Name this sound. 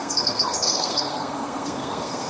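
bird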